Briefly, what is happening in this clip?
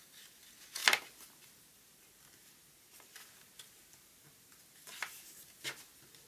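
A sheet of paper being folded and creased by hand on a cutting mat: quiet rustling of the paper.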